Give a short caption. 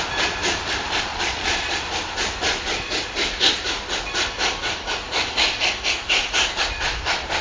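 Nevada Northern 4-6-0 No. 40 steam locomotive's smokestack exhaust barking in a fast, even beat as it works a passenger train uphill.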